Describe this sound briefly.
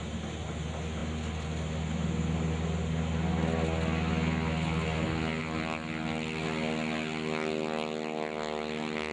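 Stearman biplane's radial engine and propeller at full power on the takeoff run and climb-out. It grows louder as the plane comes closer, and its pitch drops gradually as it passes.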